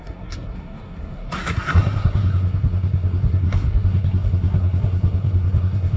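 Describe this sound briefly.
Honda Rebel 500's parallel-twin engine starting.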